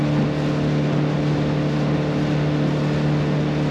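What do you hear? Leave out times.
Outboard motor running steadily at trolling speed, a constant low engine note with water rushing past the hull.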